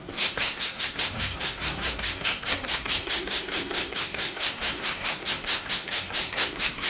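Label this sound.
spray bottle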